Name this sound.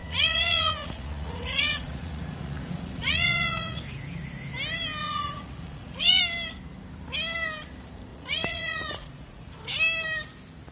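cat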